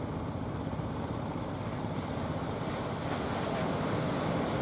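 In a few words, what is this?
ocean waves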